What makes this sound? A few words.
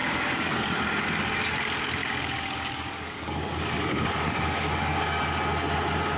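tractor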